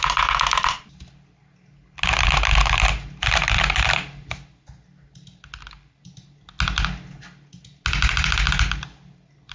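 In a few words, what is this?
mechanical keyboard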